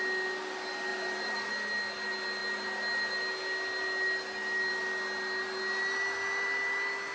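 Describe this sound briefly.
Oreck Commercial XL upright bagged vacuum cleaner running with a steady motor whine while it is pushed over a wood floor.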